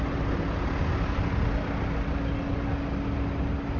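Steady outdoor background noise: a low rumble with a constant hum through it, and one short click near the end.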